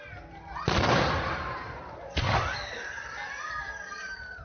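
Aerial firework shells bursting: a loud bang about a second in that dies away slowly, then a weaker second bang about a second and a half later.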